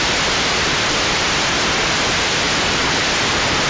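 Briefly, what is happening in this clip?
Loud, steady static hiss like white noise, strongest in the treble, with no engine tone or other event standing out.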